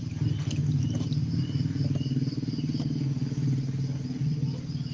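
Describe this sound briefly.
Water splashing and dribbling in irregular bursts as a kitten is washed by hand in warm water.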